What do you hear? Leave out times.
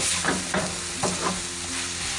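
Wooden spatula stirring and scraping onion-tomato masala frying in oil in a stainless steel pan, with a steady sizzle under irregular scrapes and taps of the spatula against the pan. The chili and coriander powder have just gone in and are being fried into the masala.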